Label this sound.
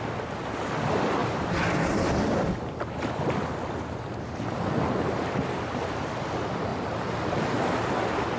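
wind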